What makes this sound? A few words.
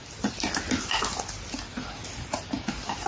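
spatula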